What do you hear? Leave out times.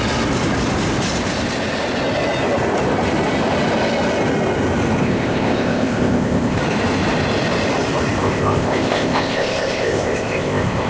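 Freight locomotive air horn sounding two long blasts.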